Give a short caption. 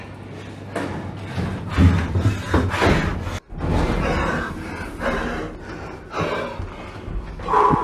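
Knocks and thumps inside a small elevator car as a man bangs at the buttons and struggles, over a low steady hum.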